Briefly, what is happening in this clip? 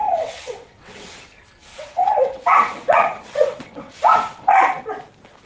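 A dog barking.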